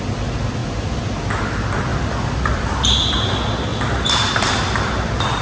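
Table tennis rally: the ball clicking sharply off the paddles and the table, starting about one and a half seconds in and going on at about two to three hits a second.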